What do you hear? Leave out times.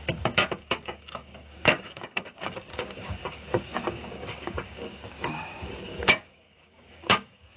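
Irregular sharp clicks and knocks of plastic interior trim panels being pried and handled.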